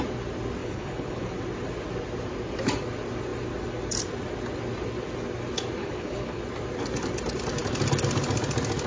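Mitsubishi double-needle split-needle-bar industrial sewing machine: a steady hum with a few sharp clicks, then from about seven seconds in a fast, even run of stitching.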